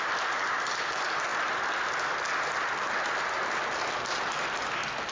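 A group of people applauding: steady hand clapping that eases off near the end.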